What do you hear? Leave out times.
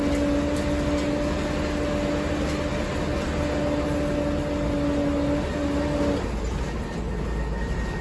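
Volvo B7TL double-decker bus under way, heard from inside the lower deck: a steady engine drone and road rumble.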